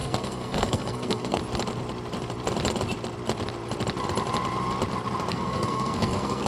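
Yamaha DT200R's single-cylinder two-stroke engine running at a steady, gentle cruising speed on the move. A steady high whine sounds for a few seconds midway.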